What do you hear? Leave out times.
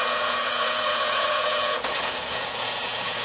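Small vertical band saw cutting a steel plate, the blade running with a steady whine of several pitched tones.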